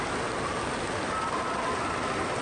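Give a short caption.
Steady rush of water pouring and spraying from the spouts of a water-park play structure, an even hiss.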